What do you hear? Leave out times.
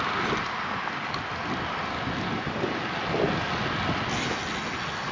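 Wind rushing over the microphone of an action camera on a road bike ridden in gusty wind, mixed with tyre and road noise.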